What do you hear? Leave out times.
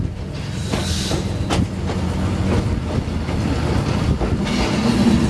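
SMC1 'Coffee Pot' steam railcar approaching and passing close by, its running and the wheels on the rails building to a steady rumble with scattered clicks.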